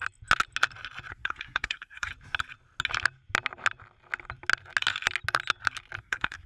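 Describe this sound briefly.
Rapid clattering, scraping and rattling as an Irish Terrier wearing a body-mounted camera scrambles over loose rock and dirt. The camera rattles against the dog at each step.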